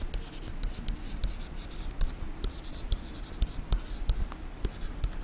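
Stylus writing on a tablet: irregular taps and scratches as the letters are drawn, several clicks a second.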